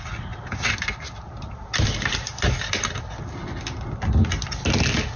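Hand-handling noise on a work table: a few sharp taps and knocks of cardboard and frame pieces being pressed and moved, the loudest about five seconds in.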